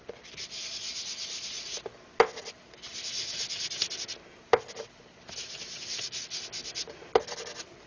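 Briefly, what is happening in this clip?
A foam ink blending tool is scrubbed against the edges of a paper journal page to apply black ink.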